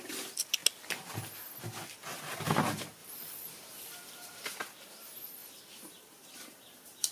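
Scuffling and rustling of a dog and two baby monkeys in cloth clothes and diapers tussling on dirt ground, with scattered small clicks and a louder scuffle about two and a half seconds in.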